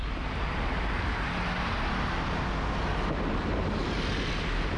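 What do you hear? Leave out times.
Riding motorcycle at road speed: a steady rush of wind on the microphone over engine and road noise.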